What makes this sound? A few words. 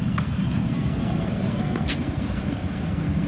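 engine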